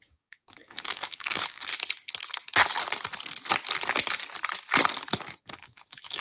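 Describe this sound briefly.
The silver foil wrapper of a 2022 Bowman Draft baseball card pack being torn open and crinkled by hand.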